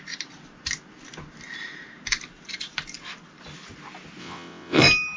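Small metal parts of a Mitchell 300 spinning reel's rotor assembly clicking and clinking as they are handled and fitted by hand. About four and a half seconds in there is one loud metallic clink that rings briefly.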